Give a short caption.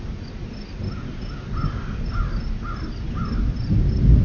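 Open-field ambience.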